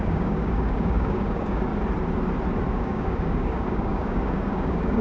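Steady fan noise in a small workshop: an even whooshing hiss with a low hum beneath it, unchanging throughout.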